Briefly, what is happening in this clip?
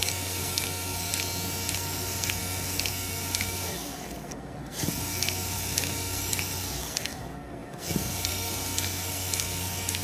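IG-32RGM planetary geared DC motor running under a speed controller, with a rising whine as it speeds up, a steady whine and light regular ticking at speed, and a falling whine as it slows.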